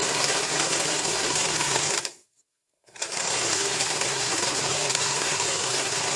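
Electric domestic sewing machine running at a steady speed, stitching a seam. It stops about two seconds in, then starts again and runs on.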